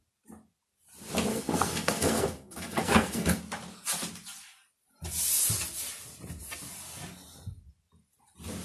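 Clothes rustling as they are pulled off a wooden wardrobe shelf, with handling knocks against the shelf, in three spells of noise with short silences between.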